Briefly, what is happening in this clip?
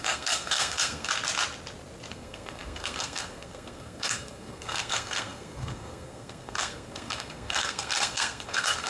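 Plastic 3x3 Rubik's cube being turned by hand.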